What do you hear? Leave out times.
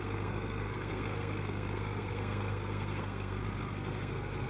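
Komatsu PC75UU mini excavator's diesel engine running steadily under working load as the machine digs, a constant low engine hum.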